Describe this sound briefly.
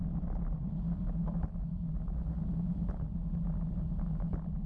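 Steady road rumble and wind noise on a bicycle-mounted GoPro at riding speed, with many small clicks and rattles from the road surface.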